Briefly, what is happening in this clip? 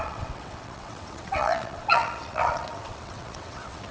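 Beagle baying on a rabbit's track: about nine short bawls in irregular groups of two or three.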